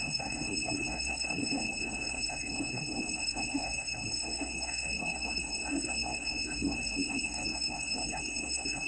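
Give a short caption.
Candy Smart Touch washing machine on its delicate spin at 400 RPM: the drum turning with a steady motor whine and a low, rhythmic thrum.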